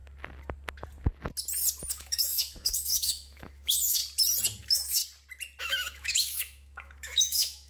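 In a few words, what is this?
monkey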